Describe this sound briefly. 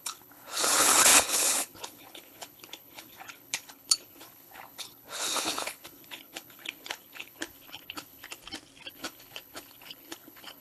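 Close-miked eating of spicy stir-fried squid with udon noodles: steady wet chewing and mouth clicks, broken by four loud slurps.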